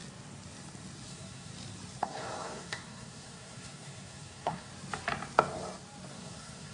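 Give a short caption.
Spatula stirring and scraping diced potatoes and onions around a nonstick frying pan, with a faint sizzle from the mixture, cooked dry without oil.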